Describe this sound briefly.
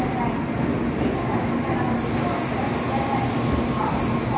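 N700S Shinkansen train rolling into the platform as it slows to a stop: a steady rumble of wheels and running gear with a steady hum underneath.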